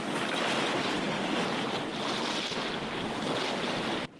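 Wind buffeting the microphone on the foredeck of a small sailboat under sail, with water washing past the bow, in a loud rushing noise that surges now and then. It drops suddenly to a quieter wash near the end.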